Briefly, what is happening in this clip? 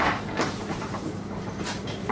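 Irregular clicks, knocks and clatter from hands working on a washing-machine door's plastic frame and setting small screws, hinge parts and a screwdriver down on a wooden table.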